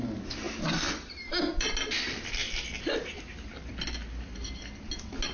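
Forks clinking against plates and glasses at a dinner table in a run of short, irregular clicks, with a few brief murmurs from the diners.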